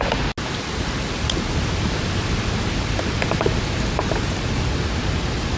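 Steady outdoor background hiss with a handful of short, high chirps scattered through it.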